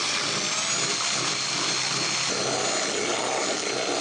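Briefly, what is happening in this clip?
Electric hand mixer running, its twin beaters whisking eggs, sugar and cake emulsifier in a stainless steel bowl: a steady motor whine whose pitch shifts slightly a few times. This is the stage where the eggs and sugar are beaten pale and fluffy.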